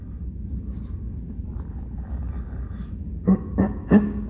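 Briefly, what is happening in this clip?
Graphite pencil writing a word by hand on paper, a faint scratching.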